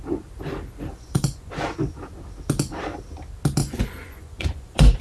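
Scattered clicks of a computer mouse and keyboard, about half a dozen spread over a few seconds, the loudest near the end.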